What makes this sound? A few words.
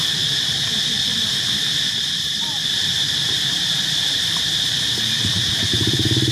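insects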